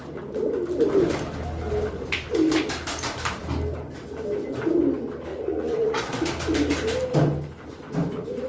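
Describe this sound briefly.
Domestic pigeons cooing, many calls overlapping without a break.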